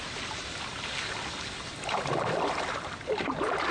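Double-bladed paddle dipping and swishing through calm lake water as a canoe is paddled, with clusters of splashing strokes about two seconds in and again near the end.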